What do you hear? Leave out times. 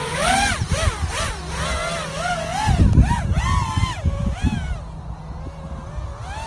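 FPV racing quadcopter's brushless motors whining, the pitch swooping rapidly up and down with the throttle as it takes off and flies through the gates.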